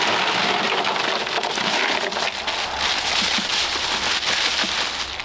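Bagged ice cubes poured into a plastic picnic cooler: a dense clattering rattle of cubes tumbling against the plastic and each other.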